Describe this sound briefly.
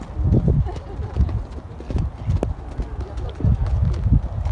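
A horse's hooves clopping on hard ground: a string of irregular knocks and low thuds.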